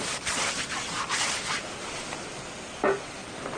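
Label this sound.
paper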